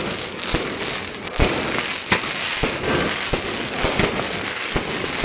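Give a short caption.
Fireworks and firecrackers going off close by: dense, rapid crackling and popping throughout.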